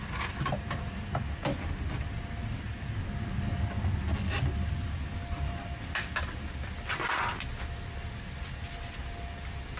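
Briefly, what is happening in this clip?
Scattered light knocks and clicks from hands working at a car's underside and rocker panel.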